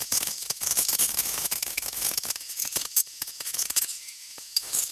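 Ice cubes clattering and clinking as they are dropped into two stemless glasses: a quick, irregular run of sharp clicks and rattles.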